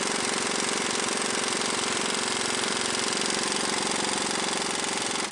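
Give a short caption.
Pneumatic air hammer rattling continuously as it drives out the rusted-in upper control arm pin and bushing.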